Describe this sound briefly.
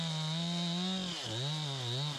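Stihl MS 261 C-M two-stroke chainsaw revving up and dropping back to idle over and over in short bursts. It is nibbling relief cuts into the back of an ice-bent birch spring pole to release its tension.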